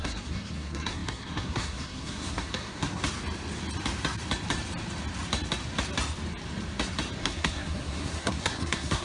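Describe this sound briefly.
Freight train of loaded tank cars rolling past at close range: a steady rumble with the wheels clicking rhythmically over the rail joints.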